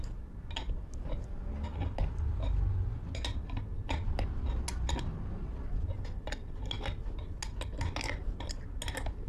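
Adjustable wrench clinking on the nut of a bearing puller as it is turned in short strokes and repositioned, with irregular metal clicks several times a second and the loudest clinks about six and a half and seven and a half seconds in. The puller is slowly drawing the old inner bushing out of a scooter CVT variator.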